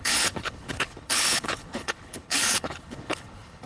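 Cordless drill match-drilling holes through thin aluminium skin with a number 40 bit, in three short bursts with small clicks between them.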